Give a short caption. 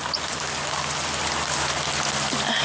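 Light rain falling: irregular ticks of single drops over a soft, even hiss.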